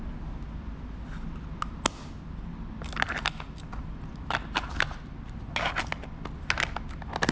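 Small clear plastic storage box and tissue paper being handled: a sharp click, then bursts of paper crinkling and plastic clicks and scrapes as the tissue is folded and the lid shut, over a steady low rumble.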